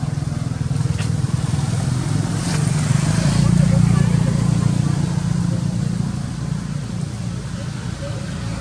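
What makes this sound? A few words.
motor vehicle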